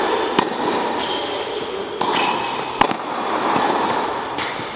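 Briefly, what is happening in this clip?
Tennis rally on an indoor court.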